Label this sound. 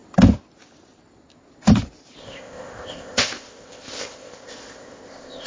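chopping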